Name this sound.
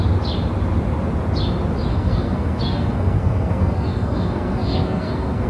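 bird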